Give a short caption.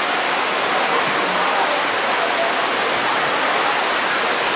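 Steady rushing of flowing water: an even hiss that holds at one level, with no breaks.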